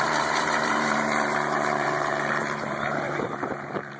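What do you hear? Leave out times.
Small piston helicopter of the Bell 47 type running on the ground with its rotor turning.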